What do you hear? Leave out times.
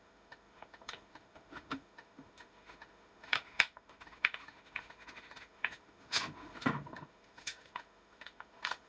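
Scissors snipping thin drinks-can aluminium.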